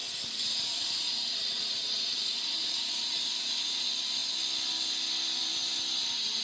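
Handheld angle grinder cutting through a granite countertop slab: a steady, high-pitched grinding whine.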